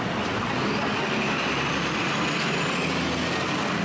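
Steady city street traffic, with a truck's engine running close by and its low hum swelling about halfway through.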